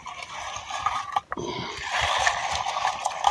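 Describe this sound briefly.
A hand-held metal bilberry comb raked through bilberry shrubs, its tines scraping and rustling through the leaves and stripping berries.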